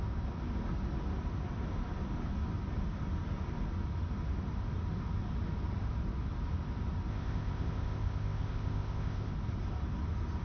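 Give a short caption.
A Kinki Sharyo light rail car running steadily along the track, with a continuous low rumble and a steady whine over it.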